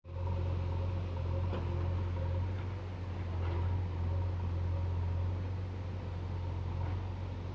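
JCB backhoe loader's diesel engine running steadily, with water rushing over rocks underneath. It starts just after a brief gap of silence near the start.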